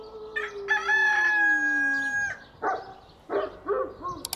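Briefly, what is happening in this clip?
Roosters crowing.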